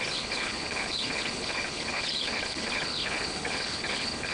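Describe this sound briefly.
Countryside ambience: insects chirping in a steady, even rhythm.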